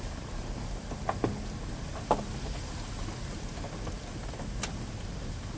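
Car driving slowly on a forest road, heard from inside the cabin: a steady low rumble of engine and road noise, with a few sharp knocks and rattles from bumps in the road.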